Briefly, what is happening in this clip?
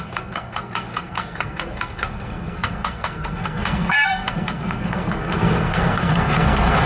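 A large kitchen knife slicing red onions against a wooden chopping board.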